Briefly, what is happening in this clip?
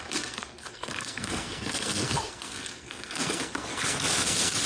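Christmas wrapping paper being torn and crumpled off a large gift box: a quiet start.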